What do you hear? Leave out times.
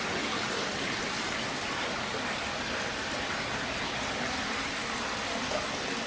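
Natural hot-spring water pouring from a spout into a bath, a steady splashing and trickling.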